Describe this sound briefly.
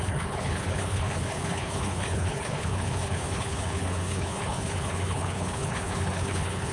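Kubota DC-60 combine harvester running steadily: a constant diesel engine drone with a steady tone riding above it.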